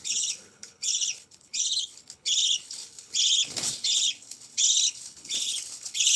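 Budgerigar chick giving short, raspy, buzzy calls over and over at an even pace, about one and a half a second, with a brief handling rustle about three and a half seconds in.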